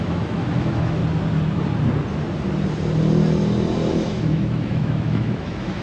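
Busy road traffic, with a motor vehicle's engine running close by; it grows louder toward the middle and fades out near the end.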